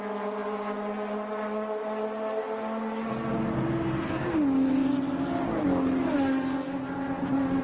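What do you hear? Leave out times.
Inline-six engines of TC Bonaerense race cars. First one car holds steady revs.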